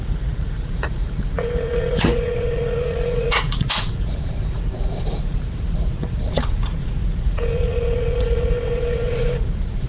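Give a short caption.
Telephone ringback tone.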